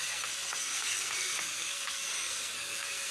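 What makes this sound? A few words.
ice chisel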